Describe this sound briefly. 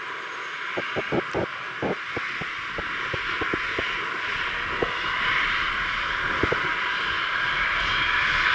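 Airbus A380-861's four Engine Alliance GP7270 turbofans running at raised power while the airliner holds still on the runway: a static engine run-up before takeoff.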